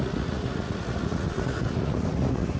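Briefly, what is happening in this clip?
Motor scooter engine running steadily while riding uphill, with wind buffeting the microphone.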